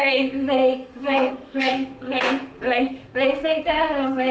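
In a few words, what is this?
woman chanting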